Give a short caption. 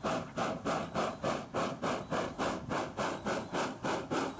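Saddle-tank steam locomotive working hard with a train of goods wagons.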